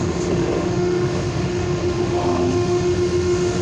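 Steady drone of running ship's machinery on deck, with a steady hum through it.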